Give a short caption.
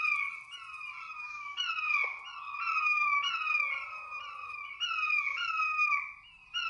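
Puyuh batu calling over and over.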